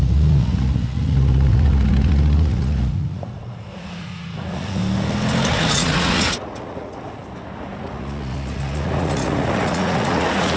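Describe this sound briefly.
Mercedes-AMG G63's twin-turbo V8 revving.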